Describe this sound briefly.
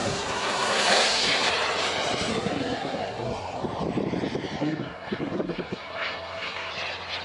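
Jet aircraft flying passes.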